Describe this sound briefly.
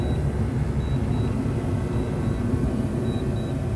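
DJI Mavic Air 2 quadcopter's propellers whirring steadily as it descends to land on return-to-home.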